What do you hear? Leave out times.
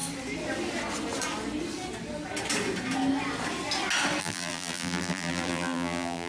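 Indistinct voices chattering, with clinks and clatter of tableware.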